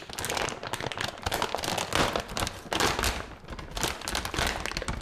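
Plastic packaging of dried yam noodle sheets crinkling and crackling as it is handled and opened.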